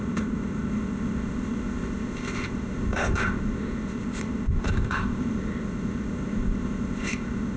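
Trading cards being flipped through by hand: single cards slid off the front of a stack and laid aside, making short papery swishes and flicks every second or two, the sharpest about three seconds in. A steady low hum runs underneath.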